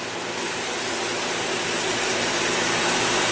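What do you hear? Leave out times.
Eggs, steak and vegetables sizzling steadily in a nonstick skillet, slowly growing louder, over a steady low hum.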